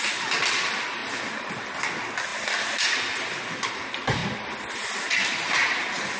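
Ice hockey play: skates scraping the ice under a steady rink hiss, with sharp clacks of sticks on the puck and a heavier thud about four seconds in.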